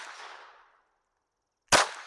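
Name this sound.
pistol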